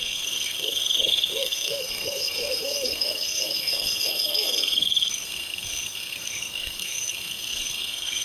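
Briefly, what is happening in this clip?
Night chorus of insects.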